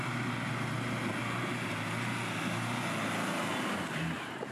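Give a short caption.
Land Rover Defender off-road engine running.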